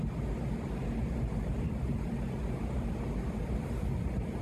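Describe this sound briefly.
Steady low drone of heavy marine diesel machinery, with a few constant hum tones over a rumble.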